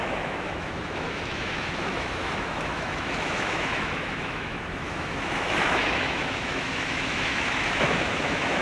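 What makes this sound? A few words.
waves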